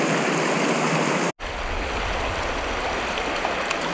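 Shallow mountain creek rushing over rocks, a steady splashing rush of water. It cuts out for an instant about one and a half seconds in, then returns with a low rumble added underneath.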